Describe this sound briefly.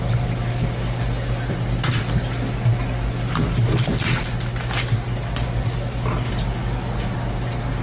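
Wet handling of fish being gutted by hand on a plastic cutting board.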